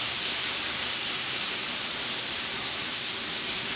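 Freshly flipped beef steaks sizzling on a hot flat-top griddle: a steady hiss.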